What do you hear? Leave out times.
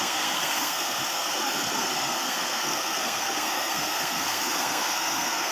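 Steady rushing of a fast, muddy river running over and around boulders in white-water rapids.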